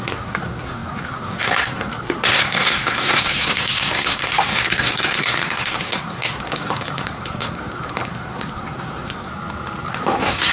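Foil granola-bar wrapper crinkling in the hands: a short crackle about one and a half seconds in, a long stretch of dense crinkling through the middle, and another burst near the end.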